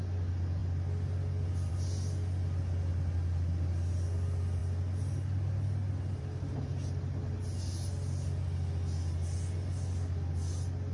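Steady low drone of a Komatsu PC3000 mining excavator, heard from inside its cab while the machine digs. A few faint, brief hisses rise above the drone.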